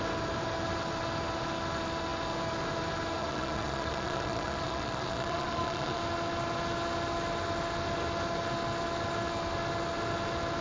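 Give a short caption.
Penguin FPV plane's electric pusher motor and propeller whining at a steady pitch in flight, heard from the onboard camera, with wind rushing over the microphone.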